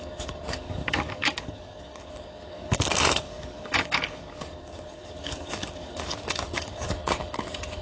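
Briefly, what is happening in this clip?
Tarot cards being handled on a table: scattered clicks and taps as cards are drawn and laid down.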